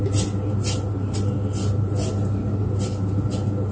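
Vegetable peeler scraping the tough outer skin off a celery stalk in quick repeated strokes, about two a second, over a low steady hum.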